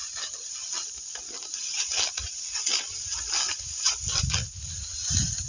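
Sickle cutting through dry wheat stalks by hand: an irregular run of crisp crunches and rustles of dry straw, with bursts of low rumbling in the second half.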